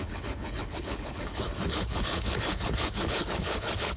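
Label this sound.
grater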